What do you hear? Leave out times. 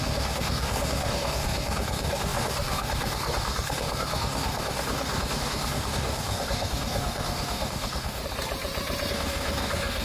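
Single-cylinder diesel engine of a two-wheel hand tractor fitted with a 'serigala' (wolf) aftermarket exhaust, running steadily with a rapid even exhaust beat while it puddles a flooded rice paddy.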